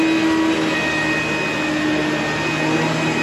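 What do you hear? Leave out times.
ProTeam commercial upright vacuum cleaner running steadily as it is pushed over carpet: a constant motor hum and whine over a rush of air, swelling slightly now and then.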